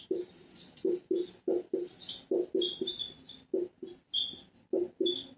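Marker pen writing on a whiteboard: a quick, uneven run of short strokes, about three a second, several with a high squeak as the tip drags over the board.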